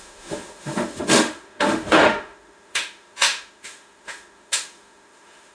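A cabinet drawer handled roughly: a run of loud knocks and scrapes, then five short sharp clicks about half a second apart.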